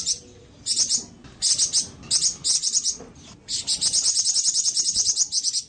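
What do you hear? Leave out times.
A flamboyan songbird singing very high, fast buzzy trills.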